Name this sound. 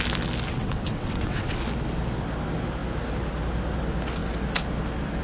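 spatula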